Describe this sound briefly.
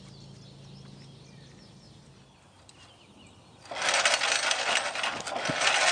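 Sharp wooden knocks as a pine log is levered and rolled with a cant hook.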